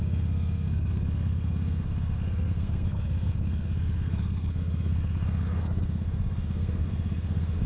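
Motorcycle engine running steadily at road speed, a deep even drone with wind noise, heard through a microphone inside a helmet with the chin bar raised.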